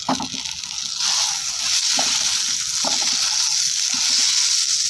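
Butter sizzling as it melts in a hot frying pan, heating for a sauce, the hiss growing stronger about a second in. A wooden spatula pushes it about, with a few light knocks against the pan.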